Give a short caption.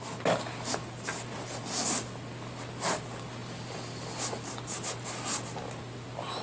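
Damp towel rubbing over a tall leather riding boot to wipe the mud off, in short, uneven strokes.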